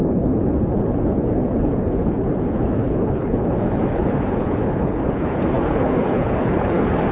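Blizzard wind blowing steadily: an even, low rushing noise with no gusts or breaks.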